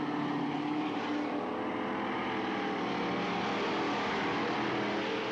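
Several dirt-track stock car engines running hard at racing speed, their pitches bending up and down as the cars come through the turn, one passing close near the middle.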